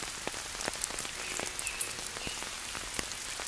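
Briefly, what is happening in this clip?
Steady heavy rain falling on a tent shelter.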